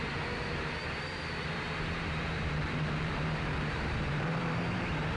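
Drone's electric motors and propellers whirring loudly, heard from the camera on the drone itself: a steady buzzing whir over a low hum that wavers a little in pitch, getting somewhat louder about halfway through.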